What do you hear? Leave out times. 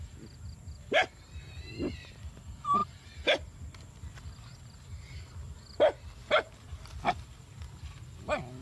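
Short, sharp barking calls from an animal, repeated irregularly about a dozen and a half times, some in quick runs of three or four, over a steady low rumble.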